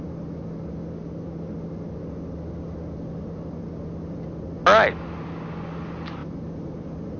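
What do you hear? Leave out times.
Steady drone of a TBM 910 turboprop's cabin noise in flight, with a constant low hum, heard inside the cockpit.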